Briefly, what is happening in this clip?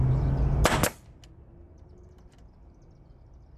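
Pneumatic nail gun firing nails into pallet wood.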